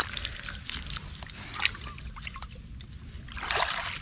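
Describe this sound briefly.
Hands scooping wet mud out of shallow pond water and patting it down on the bank: squelching mud, sloshing and dripping water.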